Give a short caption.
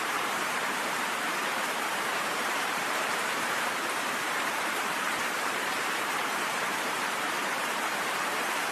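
Steady rain falling, an even continuous patter with no distinct drops or thunder standing out.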